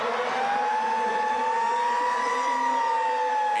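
Stadium siren sounded for a touchdown, wailing as one long tone: it climbs in pitch over the first second, holds, and slowly sinks toward the end.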